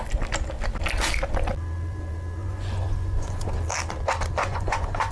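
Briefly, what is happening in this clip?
Mouth sounds of eating chili-oil enoki mushrooms: fast wet chewing, smacking and slurping, heard as a dense stream of quick clicks.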